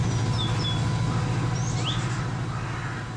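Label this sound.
model train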